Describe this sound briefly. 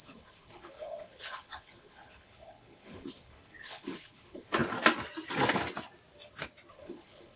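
Scraping and knocking of wet cement mortar being scooped by hand into a bucket.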